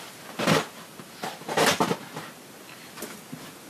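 A few scattered knocks and scuffs of someone moving about and handling a box, the loudest about two seconds in, with quiet room tone between.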